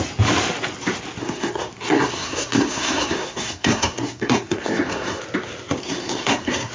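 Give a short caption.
Hands working at a taped cardboard shipping box: irregular scratching, tapping and crinkling of cardboard and packing tape as the flaps are picked at and pulled open, with a few sharper rips or snaps.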